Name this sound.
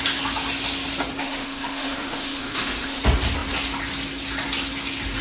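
kitchen faucet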